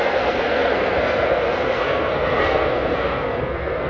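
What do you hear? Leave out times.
Boeing 767 jet engines spooling up to takeoff power.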